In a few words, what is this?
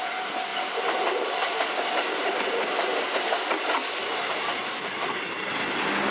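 train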